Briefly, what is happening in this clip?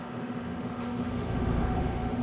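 Trane XR14 heat pump's outdoor unit running steadily: Copeland scroll compressor hum under the Genteq condenser fan.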